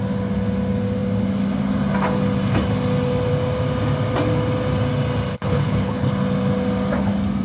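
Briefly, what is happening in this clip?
Hitachi 210 hydraulic excavator's diesel engine running steadily under working load, with a steady whine over it. Sharp clanks come now and then as the bucket and boom move soil.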